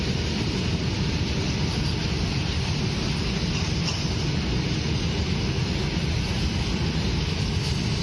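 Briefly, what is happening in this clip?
Freight train of open-top box wagons passing at speed: a steady, loud rumble of steel wheels rolling on the rails.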